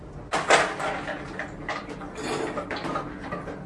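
Light clicks and knocks: two sharp ones about half a second in, then fainter, irregular ticks and clatter.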